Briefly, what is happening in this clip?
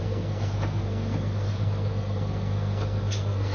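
Fendt Favorit 818 tractor's 6.9-litre six-cylinder MAN diesel running steadily, heard from inside the cab as the tractor turns slowly.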